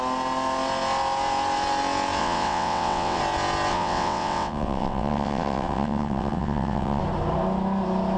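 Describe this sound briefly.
A BMW 3 Series race car's engine heard from inside the stripped cabin under hard driving. Its pitch rises and falls.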